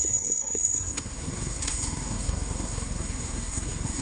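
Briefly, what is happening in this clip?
Trials motorcycle engine running at low trail speed, the throttle opened and closed in short bursts so the engine note rises and falls.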